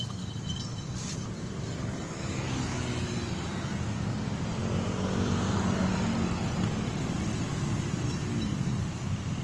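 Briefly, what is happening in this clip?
Road traffic of cars and motorcycles passing, engines running, with one vehicle's engine note gliding past.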